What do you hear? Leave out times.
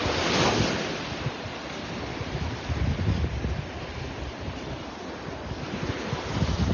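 Small surf breaking and washing up the sand in a steady rush that swells and eases.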